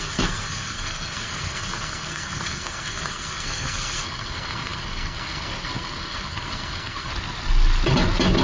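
Cherry tomato sauce sizzling gently in a frying pan on a gas flame, a steady soft hiss. Near the end there is a short clatter of knocks and handling noise.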